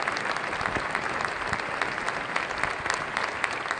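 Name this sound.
audience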